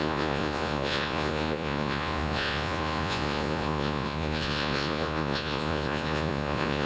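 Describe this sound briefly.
A tracked hydraulic excavator with a grapple, its diesel engine running under load, demolishing a steel canopy: irregular clanks and crunches of steel beams and sheet metal.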